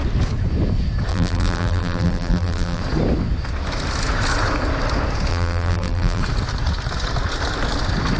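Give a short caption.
Wind buffeting the microphone of a rider's camera, mixed with mountain-bike tyres rolling and skidding over damp packed dirt at speed. Scattered clicks and knocks come from the bike over the bumps.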